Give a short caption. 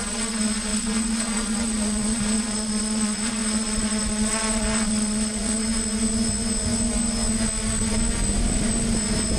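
Hexacopter drone's electric motors and propellers humming steadily, heard from the camera on board, with the pitch wavering as the motor speeds shift.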